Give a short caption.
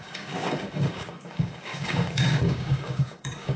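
Folded metal camping stove being stuffed into its fabric carry bag: rustling and handling noise.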